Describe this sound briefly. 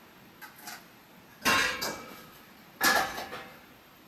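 Metal cooking pots and utensils clanking: four separate knocks, each with a short ring.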